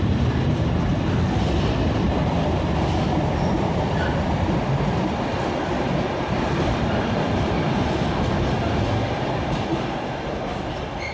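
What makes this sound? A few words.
freight train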